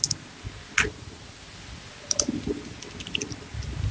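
A few faint, scattered computer keyboard keystrokes, the clearest about a second in, against near silence.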